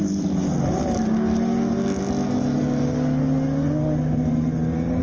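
Formula Junior racing cars' engines at racing speed passing close by. The pitch dips just after the start, then climbs steadily for a few seconds as they accelerate, and holds near the end.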